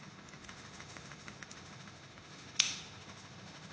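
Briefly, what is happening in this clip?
Flour poured from a plastic packet into a steel Thermomix bowl.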